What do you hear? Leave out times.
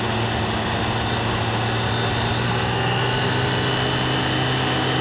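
Yamaha FJR1300's inline-four engine running steadily under way, heard on board with wind noise.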